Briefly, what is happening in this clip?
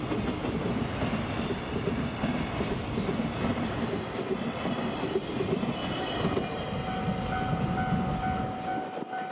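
Container wagons of a freight train rumbling and clattering past on the rails.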